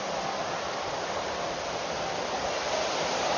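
Steady wash of water noise in an indoor children's wading pool, with the water rippling and lapping.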